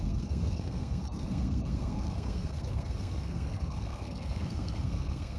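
Honda BF200 V6 four-stroke outboard running steadily with the boat under way, mixed with water rushing past and wind buffeting the microphone.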